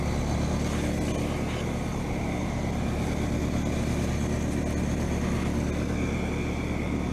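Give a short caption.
Steady hum and whir of a running heat pump outdoor unit.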